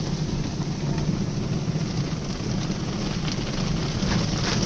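Steady low rumble and rushing noise heard inside a car's cabin, with a few light taps in the second half.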